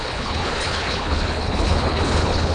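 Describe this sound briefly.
Outdoor ambience.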